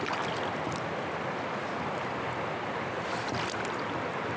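A northern pike being released by hand beside a kayak: a few small splashes and drips in the water over a steady rush of moving river water.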